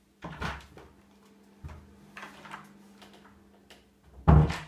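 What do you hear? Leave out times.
A white panelled interior door with a lever handle being worked open and shut: a run of separate knocks and latch clicks.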